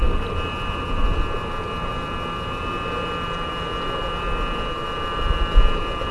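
A steady, high-pitched hum made of several tones, with a few dull low thumps of movement close to the microphone.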